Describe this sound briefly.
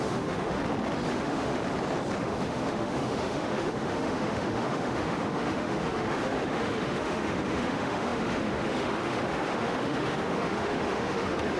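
Steady road and wind noise from a vehicle driving on a highway, a little louder as it picks up speed.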